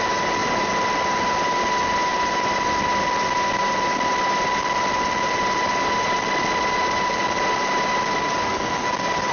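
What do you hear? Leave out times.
Inside the cabin of a US Coast Guard MH-60 Jayhawk helicopter in flight: loud, steady engine and rotor noise with a constant high whine running through it.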